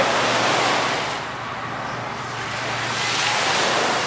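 Small waves washing onto a sandy beach, with wind on the microphone: a steady rush that thins about one and a half seconds in and swells again near the end.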